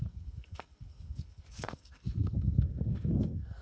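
Footsteps on dry soil and leaf litter: uneven low thuds, heaviest in the second half, with a few sharp crackles.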